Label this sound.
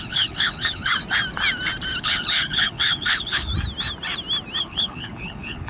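animal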